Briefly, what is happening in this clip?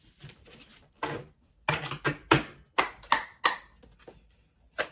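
A tarot deck being shuffled by hand: quick runs of clicks and flutters as the card edges strike one another.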